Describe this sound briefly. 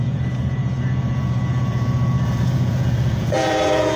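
Metra commuter train's locomotive horn sounding for a grade crossing as the train approaches.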